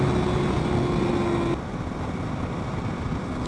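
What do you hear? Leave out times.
Sport bike engine running at freeway speed under heavy wind rush, with a steady engine note.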